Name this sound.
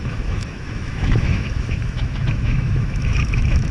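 wind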